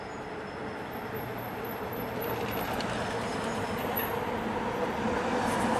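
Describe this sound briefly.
Street traffic: a car drives past close by.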